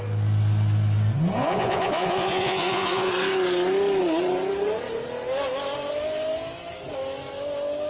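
Apollo Project EVO's naturally aspirated V12 at full throttle on a launch: a deep steady note, then the revs sweep up sharply about one and a half seconds in, loudest over the next few seconds with brief dips at the gear changes, then a steady, slowly rising note as the car pulls away.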